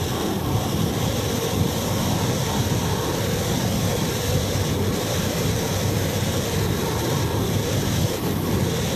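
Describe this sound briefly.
Wind rushing over a handlebar-mounted action camera's microphone, mixed with tyre and road rumble from a bicycle coasting downhill.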